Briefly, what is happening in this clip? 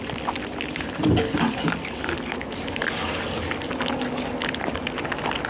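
Cat crunching dry kibble right at the microphone: many small irregular crunches.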